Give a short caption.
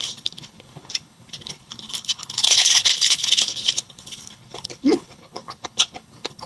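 Crinkling and crackling from handling a seaweed-wrapped triangle kimbap (rice ball).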